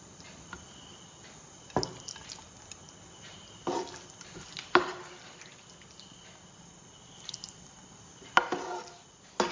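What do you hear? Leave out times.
Cooked chicken and gravy being scooped with a spatula from a non-stick pan into a metal pressure cooker: wet plops and scrapes.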